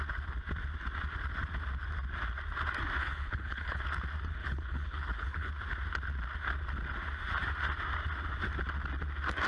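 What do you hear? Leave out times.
Cross-country skis gliding and scraping along set classic tracks in snow, a steady rushing hiss with a low rumble, heard through a camera mounted on the ski itself.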